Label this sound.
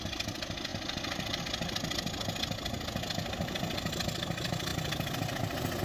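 diesel locomotive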